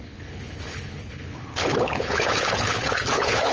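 Water splashing and sloshing as a hand swishes toys around in a plastic basin of muddy water, starting suddenly about two seconds in after a quiet stretch.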